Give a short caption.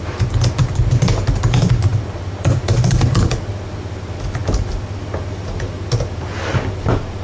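Typing on a computer keyboard.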